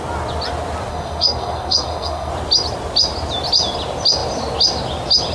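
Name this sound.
bird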